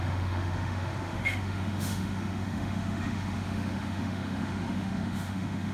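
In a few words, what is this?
truck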